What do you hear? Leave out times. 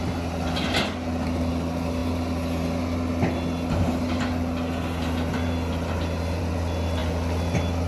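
Hitachi EX200 hydraulic excavator's diesel engine running steadily under working load, with occasional sharp knocks and clanks over it.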